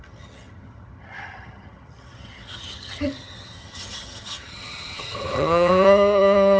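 Battery-powered vibrator switched on, its motor buzzing loudly at a steady pitch that rises as it spins up and then steps higher near the end. Faint rustling comes before it.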